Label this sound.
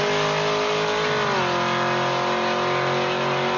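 car engine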